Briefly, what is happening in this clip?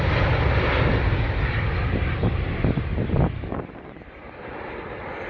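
The three Pratt & Whitney JT9D-59A turbofans of a McDonnell Douglas DC-10-40 running at takeoff power as the jet lifts off and climbs past.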